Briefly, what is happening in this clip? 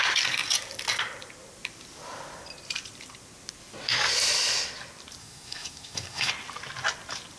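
A metal ladle scooping seafood stew and pouring it into a bowl, with liquid splashing and dripping. Scattered clicks and clinks of tableware run throughout.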